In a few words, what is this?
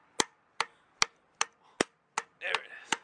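hammer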